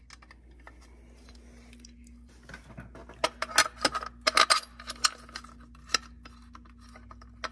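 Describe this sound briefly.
Small metal clinks and rattles as the ZRP alternator's metal belt cover is fitted and its bolts set by hand.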